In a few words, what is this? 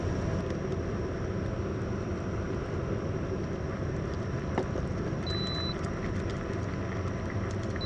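plastic bag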